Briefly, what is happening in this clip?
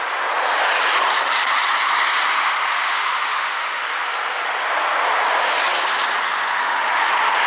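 Road traffic passing close by: tyre and engine noise from three vehicles in turn swells up and fades away.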